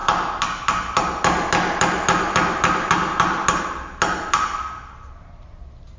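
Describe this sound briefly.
A hammer tapping a flattened washer into the outlet of a motorcycle's stock exhaust muffler.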